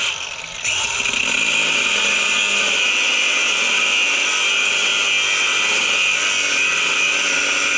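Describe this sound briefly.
Power tool grinding and cutting through a car's flywheel, a loud, steady high-pitched whine.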